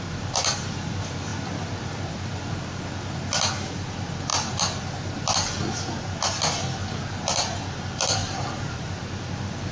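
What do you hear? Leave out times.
Computer mouse clicking: about a dozen sharp, short clicks at irregular intervals, several in quick pairs, over a faint steady low hum.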